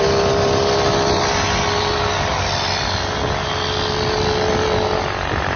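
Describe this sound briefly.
Steady wind rush and road noise from riding a motor scooter, with the scooter engine's drone underneath.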